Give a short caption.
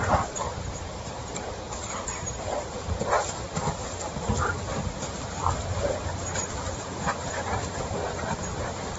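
A mastiff and a Saint Bernard play-wrestling: faint, scattered short huffs and scuffles from the two big dogs, coming irregularly throughout.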